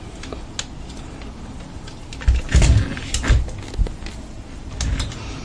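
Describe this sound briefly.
Scattered clicks and light knocks of the plastic and metal parts of an HP Color LaserJet CP3525 fuser unit being handled as a cover comes off.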